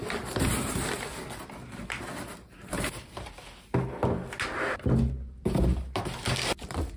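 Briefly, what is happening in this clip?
Unboxing handling noise: plastic wrapping and packaging crinkling and tearing, with sharp clicks and knocks from a white plastic gouache palette case being handled.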